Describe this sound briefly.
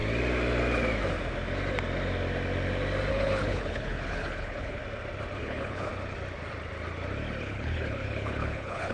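Triumph Explorer adventure motorcycle's three-cylinder engine running as it is ridden along a dirt trail.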